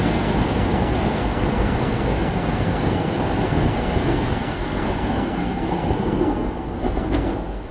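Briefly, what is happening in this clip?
SEPTA Silverliner IV electric commuter train passing close by.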